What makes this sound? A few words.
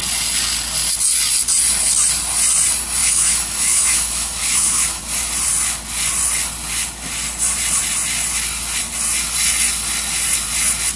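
nail tool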